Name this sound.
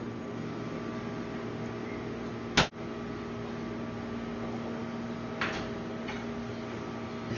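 RC car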